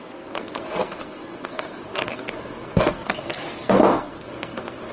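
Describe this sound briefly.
Thread being pulled through the stitching holes of a leather holster during hand saddle-stitching: soft rustles and small clicks of needles and leather.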